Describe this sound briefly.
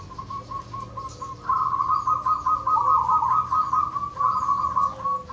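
Zebra dove (perkutut) cooing.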